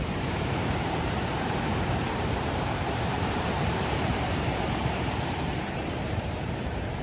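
Steady rush of water: a flooding river in spate and heavy rain. Right at the end it cuts off suddenly into a steady beep tone.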